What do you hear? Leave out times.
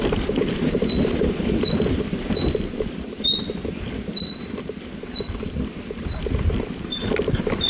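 Motorcycle ridden slowly over a broken, potholed road: low engine and road rumble with jolts and a few sharp knocks.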